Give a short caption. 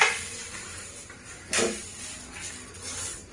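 A hand patting and pressing rice-flour akki rotti dough flat on an iron tawa.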